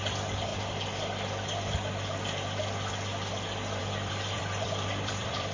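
Aquarium water pump running, with a steady trickle of moving water and a low electric hum underneath.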